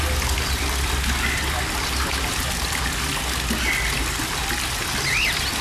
Lausanne, Parc Mon Repos - Lausanne, parc mon repos
Lausanne, Parc mon Repos, Bundesgericht